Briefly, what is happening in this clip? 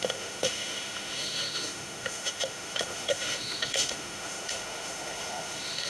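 Sharp, irregular wooden clicks and taps as carved wooden trigger pieces are slid into and knocked against a bamboo-tube trap.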